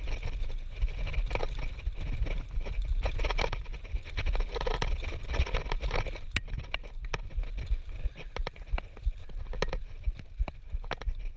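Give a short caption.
Mountain bike rolling down a rough dirt trail: a steady low rumble of wind on the microphone and trail vibration, broken by many sharp clacks and rattles as the bike jolts over bumps.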